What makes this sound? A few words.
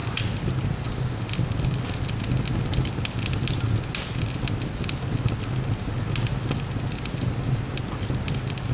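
wood fire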